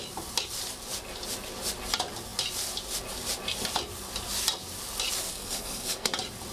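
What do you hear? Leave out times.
Metal ladle scraping and striking a steel wok as fried rice is stir-fried, over a steady sizzle.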